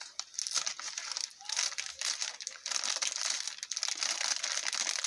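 Foil-lined plastic snack packet crinkling and crackling in irregular bursts as it is handled and cut open with scissors.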